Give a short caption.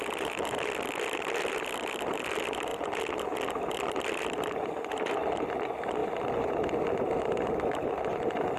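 Riding noise picked up by a camera mounted on a moving bicycle: steady tyre-on-pavement rumble with a light rattle from the bike.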